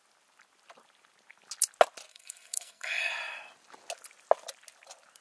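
Light clinks and knocks of a stainless steel camp mug and utensils handled on a wooden board, with one sharper knock as the mug is set down. A short breathy rush comes about three seconds in.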